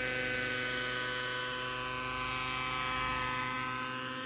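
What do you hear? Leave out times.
Kyosho Concept 30 SR-X radio-controlled helicopter's two-stroke glow engine and rotor running at a steady pitch as it hovers and flies low. The loudness swells and eases a little as the helicopter moves about.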